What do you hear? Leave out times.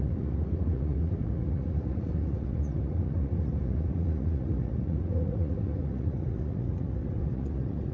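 Steady deep roar inside the cabin of an Airbus A321-231 climbing, its two IAE V2533-A5 turbofan engines at climb thrust, with a faint steady hum over it.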